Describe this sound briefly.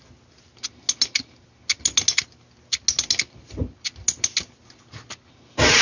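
Clockwork spring motor of a vintage Japanese wind-up tin toy dog whirring.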